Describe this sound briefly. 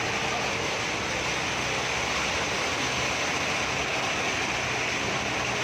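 Floodwater rushing and churning against the side of a bus as it drives through a deeply flooded road, a loud steady wash of splashing water with the vehicle's engine running underneath.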